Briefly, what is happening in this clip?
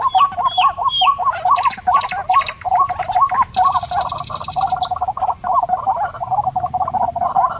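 White-breasted waterhen calling repeatedly.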